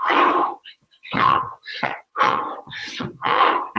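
A man breathing hard and fast from exertion, about seven quick breaths in and out in four seconds with short gaps between them.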